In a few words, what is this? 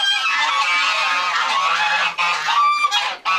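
duck flock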